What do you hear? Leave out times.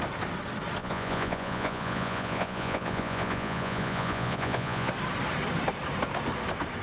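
W class steam locomotive W934 passing close by with a train of wooden passenger carriages: a continuous clatter of wheels clicking over the rail joints as the carriages roll past.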